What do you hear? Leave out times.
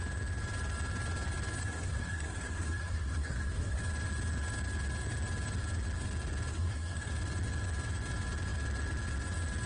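Helicopter engine and rotor noise heard from on board.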